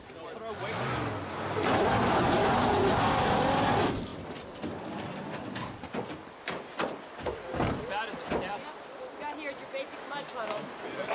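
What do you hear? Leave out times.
A van's engine running with its wheel spinning in mud, the vehicle stuck.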